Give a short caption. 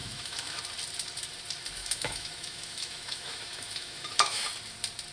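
Breaded calamari rings frying in hot oil in a nonstick pan.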